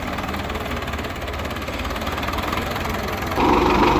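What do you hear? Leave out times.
Belarus tractor's diesel engine running steadily as it drives a wheat thresher.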